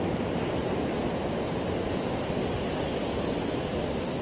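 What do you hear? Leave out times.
Ocean surf breaking on a sandy beach.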